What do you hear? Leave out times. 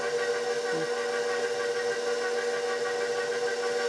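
KitchenAid bowl-lift stand mixer running steadily with its flat beater, mixing flour, water, salt and yeast into a wet batter. A constant motor whine holds one pitch throughout.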